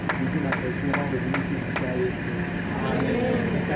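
A group of children and adults singing together with rhythmic hand clapping, about two to three claps a second, the clapping stopping about halfway through. Underneath runs the steady hum of a vehicle engine idling.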